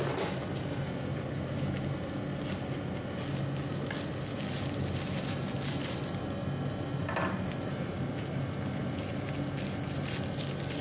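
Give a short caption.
Fiber laser marking a QR code into a steel knife blade: a crackling sizzle as the beam burns into the metal, over a steady machine hum. A few sharp clicks stand out.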